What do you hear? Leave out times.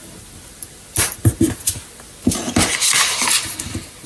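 Paper sticker sheets and planner pages rustling and sliding as they are handled.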